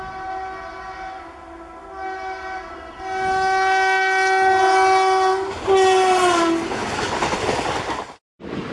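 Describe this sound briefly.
Electric locomotive horn of an Indian Railways express giving several long blasts on approach. The horn's pitch drops as the locomotive passes close by. The roar and clatter of the coaches rushing past follows.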